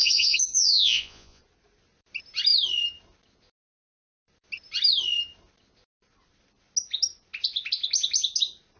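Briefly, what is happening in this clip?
European goldfinch singing in short separate phrases with brief pauses between, each made of quick notes that sweep down in pitch mixed with fast buzzy trills.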